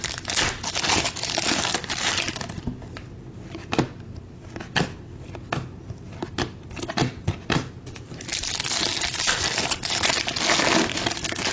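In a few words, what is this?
card pack wrapper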